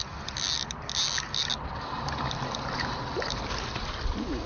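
Spinning reel being cranked to bring in a hooked bass, with water splashing as the fish thrashes at the surface. A rapid, choppy high-pitched whirr runs through the first two seconds. A short voice sound near the end is the loudest moment.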